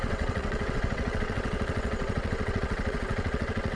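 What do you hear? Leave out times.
Honda CRF300 Rally's single-cylinder four-stroke engine under way at low speed.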